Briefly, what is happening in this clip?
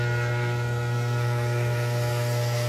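Corded electric hair clippers with a number-four guard, buzzing steadily as they cut through long hair.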